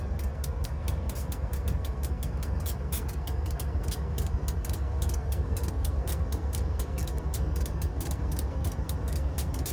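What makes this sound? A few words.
diesel locomotive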